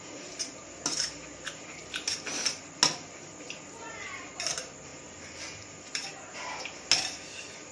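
Metal fork clinking and scraping against a steel plate while forking up instant noodles: a handful of sharp clicks, the loudest about two and a half seconds in and again near the end.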